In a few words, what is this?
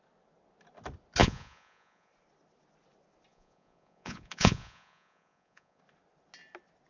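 nail gun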